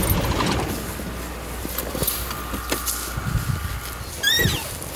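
Low hum of an idling safari vehicle engine, loudest in the first second, with scattered rustles and cracks of dry brush as an African elephant walks past close by. One short rising-and-falling bird chirp comes about four and a half seconds in.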